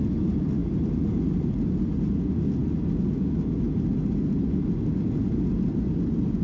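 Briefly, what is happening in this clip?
Steady low rumble of a jet airliner's engines and airflow, heard inside the passenger cabin while the plane descends on approach to land. It stays even throughout, with no changes in pitch or level.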